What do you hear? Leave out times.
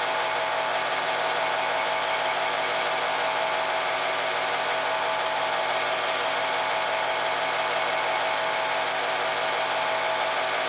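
Home-movie film projector running: a steady mechanical clatter with a constant hum, unchanging in speed and level.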